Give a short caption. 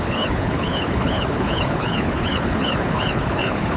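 Ocean surf, a steady rush of waves washing across the flat wet sand at low tide, with wind on the microphone.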